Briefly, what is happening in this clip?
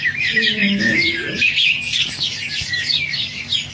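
A dense chorus of many small birds chirping continuously, faint and steady.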